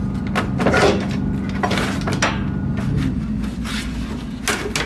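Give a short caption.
Wooden boards and small hand tools knocked and set down on a workbench: a scatter of knocks and clicks over a steady low hum.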